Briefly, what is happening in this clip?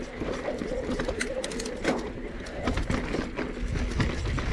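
Specialized Turbo Levo electric mountain bike's mid-drive motor whining steadily under pedalling. Bike parts rattle with sharp clicks over the rough trail.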